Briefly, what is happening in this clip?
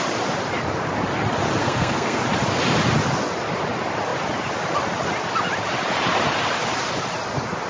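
Ocean surf breaking and washing up the beach in a steady rush that swells and eases as waves come in, with wind buffeting the microphone.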